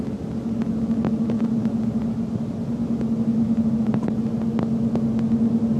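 Steady low electric hum from locomotives moving slowly through a rail yard, with a few sharp clicks along the way.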